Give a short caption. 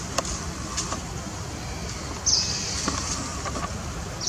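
Leaves and thin branches rustling in short bursts as macaques clamber and grapple in a tree, with a few sharp clicks.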